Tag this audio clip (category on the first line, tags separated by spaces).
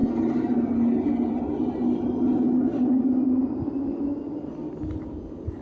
Soundscapes > Urban
finland hervanta tram